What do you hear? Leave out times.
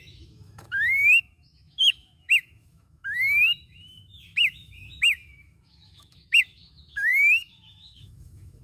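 Horsfield's babbler (pelanduk semak) singing steadily.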